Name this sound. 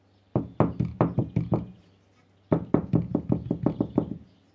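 casting mould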